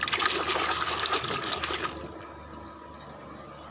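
A hand swishing and splashing through a bucket of soapy water for about two seconds.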